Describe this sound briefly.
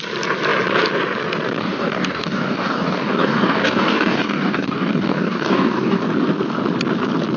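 Heavy rain falling in a thunderstorm.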